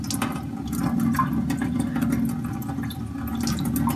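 Thin stream of tap water running onto a wet Imperia La Roccia finishing stone, with light strokes of a straight razor across the stone as it is honed.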